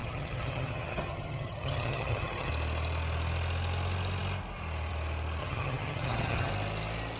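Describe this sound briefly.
Diesel tractor engines running steadily under load, hauling a trolley piled with sugarcane.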